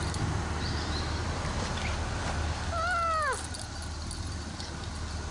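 A cat meows once, about three seconds in: a short call that rises a little and then falls in pitch.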